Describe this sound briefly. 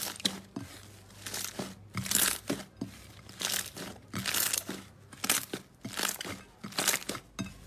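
Slime being squeezed and kneaded by hands in a glass bowl: a quick run of crackling, squishing pops as air pockets in the slime are pressed out.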